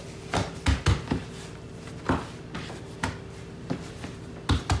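Hands patting and pressing a round of bread dough flat on a marble countertop, then folding it. The hands make irregular soft thuds, several close together in the first second and a half and then more spaced out.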